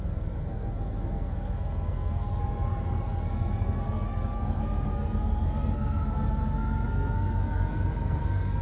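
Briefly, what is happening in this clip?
M62 'Szergej' diesel locomotives running with a steady low drone.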